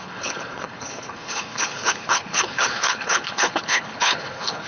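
A 1.5-inch PVC male threaded adapter being screwed by hand into the cast-iron discharge of a Zoeller M53 sump pump: a run of short scraping clicks as the plastic threads turn, coming thick and fast from about one and a half seconds in.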